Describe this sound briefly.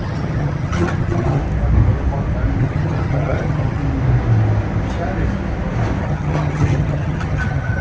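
Steady low rumble inside a TTC streetcar, with muffled voices.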